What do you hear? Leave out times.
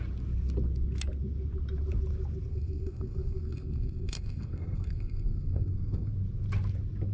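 Steady low rumble of a boat sitting on open water.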